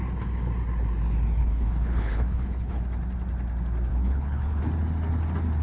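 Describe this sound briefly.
Diesel engines of a Hyundai wheeled excavator and a farm tractor running steadily together, a deep continuous drone.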